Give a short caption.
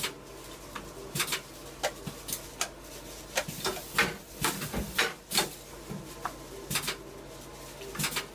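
Rilecart R500 calendar wire-binding machine being worked by hand: a string of sharp, irregular clacks and knocks as it cycles and as calendars are loaded and pulled out, over a steady hum.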